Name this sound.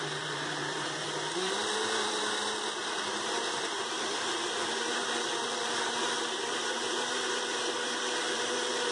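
blender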